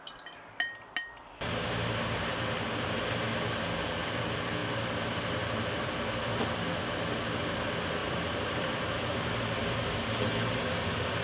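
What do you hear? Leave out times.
Dishes and metal utensils clinking and tapping in scattered bursts, with short ringing chinks.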